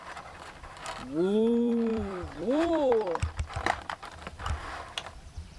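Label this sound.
plastic packaging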